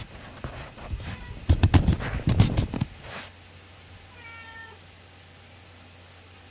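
Two cats play-fighting, scuffling and thumping on a wooden floor for about three seconds, loudest in the middle. About four seconds in, one cat gives a single short meow.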